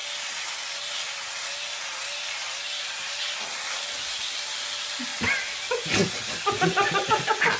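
Electric epilator running against the chest, a steady motor whine with a slight waver. About five and a half seconds in, short vocal sounds, then a fit of laughter.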